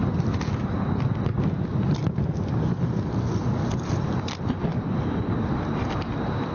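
Steady, loud outdoor background rumble with no clear single source, and a faint steady high tone running through it.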